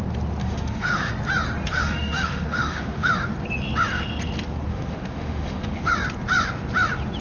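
Crows cawing: a run of six harsh caws about two a second starting about half a second in, one more a little later, and three more near the end, over a steady low rumble.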